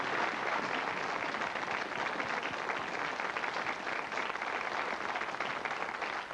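Studio audience applauding: many hands clapping in a dense, steady patter that eases slightly near the end.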